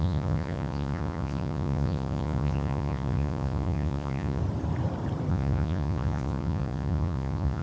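Wind buffeting the phone's microphone: a steady, fluctuating low rumble, with a few faint high bird chirps over it.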